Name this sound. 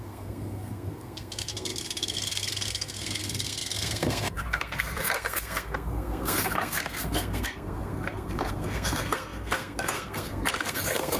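marbles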